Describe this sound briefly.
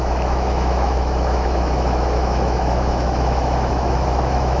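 A 4x4's engine drones steadily as the vehicle ploughs through deep floodwater, with a continuous rush of water spraying and surging along its side.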